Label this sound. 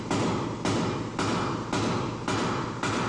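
hammer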